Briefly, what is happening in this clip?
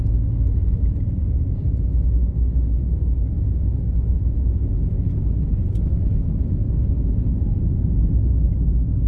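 Steady low rumble of an Airbus A320-family airliner's jet engines at takeoff thrust, heard from inside the cabin, through the takeoff roll, liftoff and initial climb.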